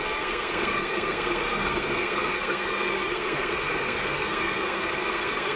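Countertop blender running steadily at full speed, puréeing a thick batch of cooked squash soup with onion, then switched off right at the end.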